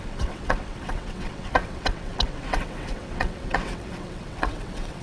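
A fist pounding raw clam meat on a weathered wooden railing to tenderize it for bait, a run of sharp, irregular knocks about two a second.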